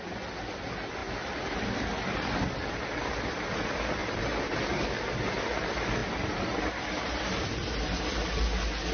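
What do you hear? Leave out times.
Storm water pouring from a drain pipe and splashing into a sump basin in heavy rain.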